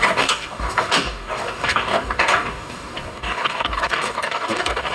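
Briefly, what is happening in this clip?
An aluminum skid plate being pushed up into place under a car and fastened by hand: scattered clicks, knocks and rubbing of metal against the underbody.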